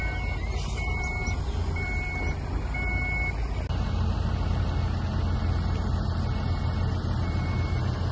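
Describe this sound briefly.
Loaded 25-tonne dump truck reversing, its backup alarm sounding a steady run of short, high repeating beeps over the low, steady rumble of its diesel engine.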